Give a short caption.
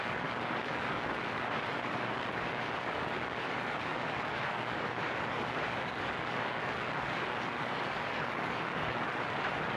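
Steady hiss of an AM radio receiver tuned to 1490 kHz, with no programme audible: the long-distance station's signal has faded down into the noise.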